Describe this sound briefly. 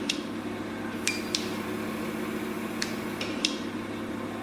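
Microneedle fractional RF handpiece running: a steady low machine hum with a string of sharp, irregular clicks as the stepper motor drives the needles in and out.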